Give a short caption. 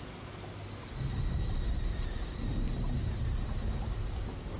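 Steady rain, with two long low rolls of distant thunder.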